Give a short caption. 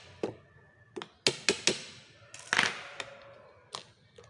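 Flat-head screwdriver prying the plastic top cover off a sealed maintenance-free motorcycle battery by force.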